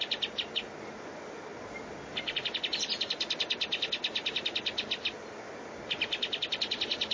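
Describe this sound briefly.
Olive-winged bulbul (kapas tembak) singing in bursts.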